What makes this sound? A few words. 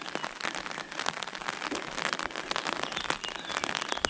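rain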